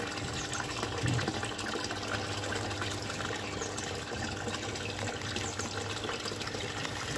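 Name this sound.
water feature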